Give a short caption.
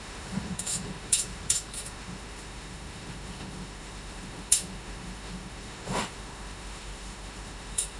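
Chicken, noodles and bok choy sizzling faintly in a frying pan, with irregular sharp clicks and scrapes of a metal fork and spatula tossing the food against the pan.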